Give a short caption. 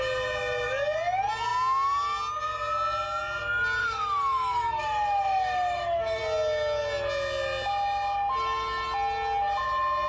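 Several emergency-vehicle sirens from passing fire engines sounding at once. One wail sweeps slowly down, up and down again.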